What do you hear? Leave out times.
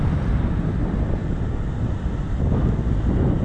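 Road traffic noise with a steady low rumble, heard from a bicycle riding along the road.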